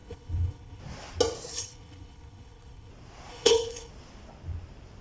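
Metal spatula clinking and scraping against the rim of a stainless steel bowl as buttercream is wiped off it: two clinks close together about one and a half seconds in and another about three and a half seconds in, each with a short metallic ring.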